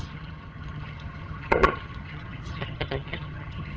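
Steady rain falling, with a low rumble underneath. A sharp knock comes about two seconds in, followed by a few light taps.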